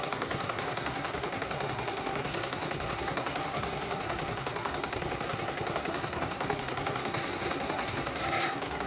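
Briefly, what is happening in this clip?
CNY E900 computerized embroidery machine stitching: a rapid, steady needle clatter over the hum of its motors as the hoop is stepped about. This is the machine's test run after a mainboard replacement, now responding and sewing.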